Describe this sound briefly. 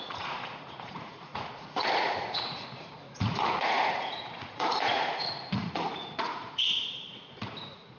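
A squash rally.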